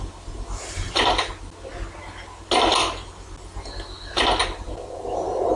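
Film soundtrack with a low steady hum and three short, harsh swishing sounds about one and a half seconds apart.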